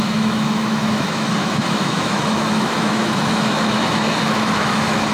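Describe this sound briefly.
Tractor pulling a C&N Bug Vac vacuum rig, its engine and fans running as a steady drone.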